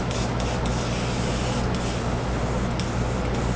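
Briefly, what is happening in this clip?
Airbrush spraying black paint.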